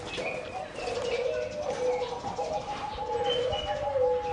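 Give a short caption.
Zebra doves cooing without a break, two or more birds calling over each other, with a few faint higher chirps.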